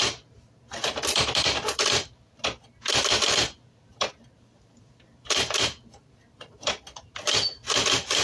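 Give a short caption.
Electric typewriter being typed on.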